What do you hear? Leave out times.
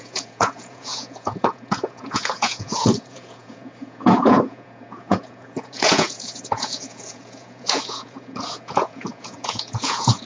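Cardboard trading-card boxes and their plastic wrapping being handled.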